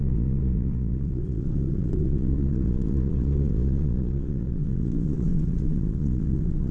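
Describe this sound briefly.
Snowmobile engine running steadily while under way.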